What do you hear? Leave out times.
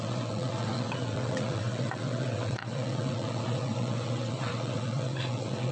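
A steady low mechanical hum with hiss over it, and a few light metallic clicks and taps from a ratchet and socket being worked on a belt pulley's bolt.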